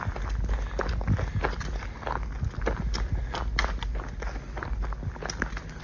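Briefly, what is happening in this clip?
Footsteps crunching on a gravel driveway at a steady walking pace.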